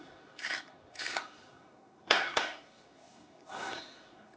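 Salt mill grinding in short twists over raw venison, then a sharp double knock about halfway through and a soft rustle of hands working the meat near the end.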